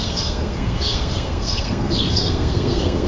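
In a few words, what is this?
birds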